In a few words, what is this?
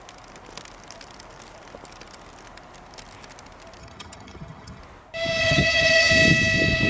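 locomotive horn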